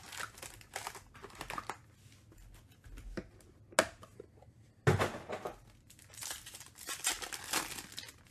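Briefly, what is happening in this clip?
Foil-wrapped Panini Recon basketball card packs being torn open and their wrappers crinkled, in repeated crackly bursts, with cards handled and stacked between them.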